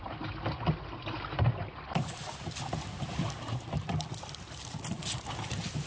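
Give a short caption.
Hand-lever agitator washing machine with a stainless steel tub, sloshing water with irregular knocks as the lever is pumped back and forth.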